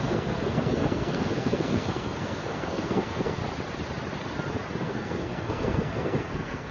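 Wind buffeting the microphone in an open-sided aerial tram gondola as it travels along the cable: a steady low rush with fluttering gusts.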